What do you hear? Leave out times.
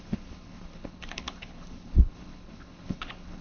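Computer keyboard keystrokes as grades are typed into a spreadsheet: a few scattered key presses and clicks.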